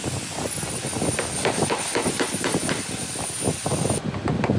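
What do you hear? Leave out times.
A wood chisel being struck again and again, chopping waste out of a notch in a timber beam, the blows coming in quick runs of sharp knocks.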